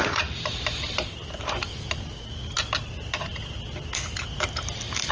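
Sharp, irregular clicks and ticks of a utility knife blade prying and picking at the perforated plastic knockout cover on the front panel of a Hypertherm Powermax 65 plasma cutter. The loudest clicks come about two-thirds of half a second in and again near the end.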